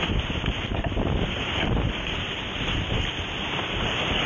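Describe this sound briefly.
Whitewater rapids rushing around a kayak, picked up close on a camera riding with the kayaker, with paddle splashes through the steady roar of the water.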